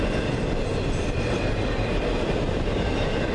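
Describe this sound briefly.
Container flatcars of a freight train rolling past close by: a steady rumble of steel wheels on the rails.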